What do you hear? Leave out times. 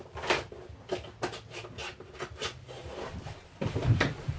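Someone rummaging through boxes and packaging in search of a small adapter: irregular rustling, scraping and knocking, with a few louder clattering bursts.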